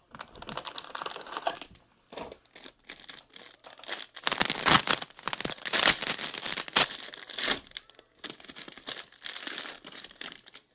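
Foil trading-card pack crinkling as hands tear it open and slide the cards out, in irregular rustling crackles that are loudest in the middle stretch.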